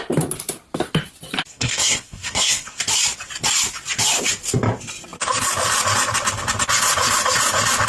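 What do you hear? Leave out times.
Hand saw cutting finger-joint slots into a wooden board clamped in a bench vice.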